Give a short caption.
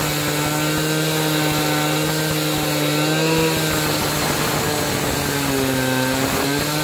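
Two-stroke gas-powered concrete cut-off saw running at high speed while cutting through a concrete slab.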